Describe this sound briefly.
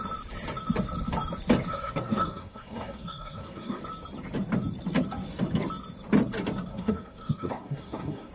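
Ongole bullock cart loaded with sugarcane rolling over a rough field: irregular knocking and clattering of the cart and the bullocks' hooves.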